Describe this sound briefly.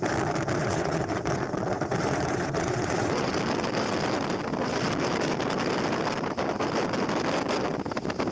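Wind buffeting the microphone and the rush of water from aboard a boat running at speed.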